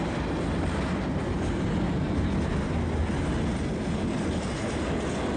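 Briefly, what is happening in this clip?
Double-stack intermodal train of loaded well cars rolling steadily past close by, a loud continuous rush of steel wheels on rail.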